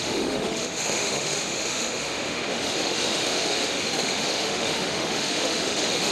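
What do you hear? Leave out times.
Wind rushing over the microphone and skis hissing and scraping on snow during a fast downhill ski run.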